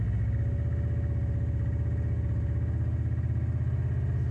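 Subaru Impreza WRX STI's turbocharged flat-four boxer engine idling steadily just after start-up, a loud low pulsing rumble.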